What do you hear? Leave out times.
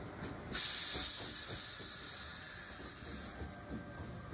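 Train rumbling at a station platform.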